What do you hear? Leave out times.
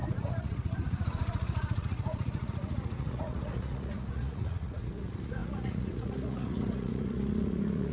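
Motorcycle tricycle engines running close by in the street, a steady low rumble with background voices.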